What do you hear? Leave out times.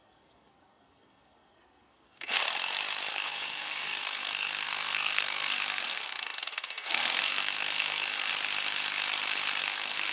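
A 1050 W SDS-Max rotary hammer drilling a hole into a stone boulder for splitting wedges.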